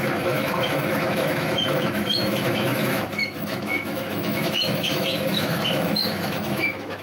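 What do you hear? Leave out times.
Hand-cranked rotary egg beater whisking pancake batter in a plastic bowl: a steady whirring rattle of the gears and beaters, with small clicks.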